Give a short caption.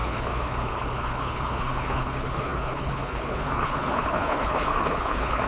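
Car engine and road noise heard inside a moving car's cabin: a steady low hum under a hiss of tyre noise.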